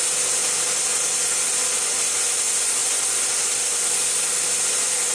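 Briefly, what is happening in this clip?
Tormach 1100M CNC mill cutting ratchet teeth in steel with a 1/16-inch four-flute carbide end mill, its spindle at 7,500 RPM giving a steady, unchanging tone. Over it runs an even spray hiss from the coolant nozzle aimed at the cutter.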